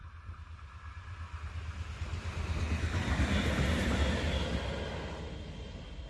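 Metronom diesel locomotive passing: a low engine rumble and a rush of running noise swell to a peak about three and a half seconds in, then fade as it moves away.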